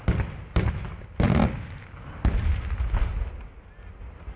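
Daytime firework shells bursting overhead: four loud bangs in the first two and a half seconds, the third a longer crackling burst, each followed by a rolling echo that dies away into a low rumble with a few faint pops.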